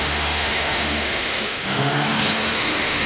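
Rotary hammer chiselling out the stone that a stained-glass panel is set in: a loud, steady hammering buzz that breaks off briefly about one and a half seconds in, then starts again.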